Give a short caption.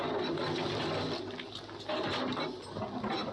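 A tracked JCB excavator's diesel engine runs steadily under load while its steel bucket scrapes and knocks against rock, with stones clattering and tumbling down in irregular bursts throughout.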